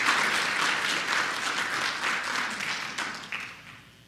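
Audience applauding, the clapping thinning and fading out toward the end. A brief low thump comes near the end.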